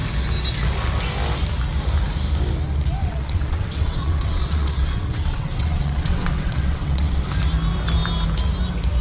Zhongshan N. Rd., Tamsui Dist. - Traditional temple festivals
Traditional temple festivals, Firecrackers
New Taipei City, Taiwan, 21 June